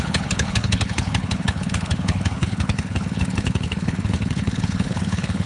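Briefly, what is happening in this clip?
Several racing ride-on lawn mower engines idling together in a steady low drone.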